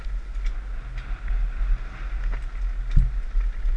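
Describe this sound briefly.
Mountain bike descending a rough trail filmed onboard: a steady low rumble of wind and jolts on the camera's microphone, with sharp knocks and rattles from the bike over rocks and roots.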